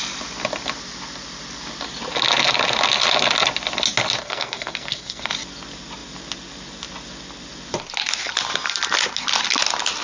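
Paper sandwich wrapper crinkling in two bursts as the wrapped sandwich is handled, the first a little over two seconds in and the second near the end, with a faint crackle of fizzing sparkling water between.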